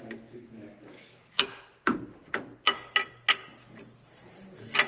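Hand ratchet wrench on an extension clicking in short strokes as a bolt is turned on a tractor's power shift control valve: several sharp separate clicks, then a quick run of clicks near the end.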